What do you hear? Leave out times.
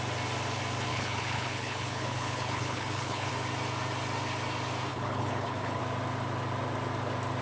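Detroit Diesel engine running at a steady speed, driving a Frick circular sawmill while it saws a pine log.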